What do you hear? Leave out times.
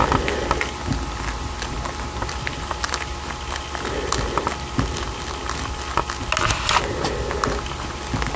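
Chinchilla gnawing and crunching on a small treat, heard as faint scattered crunchy ticks. A few louder sharp clicks and rustles come through.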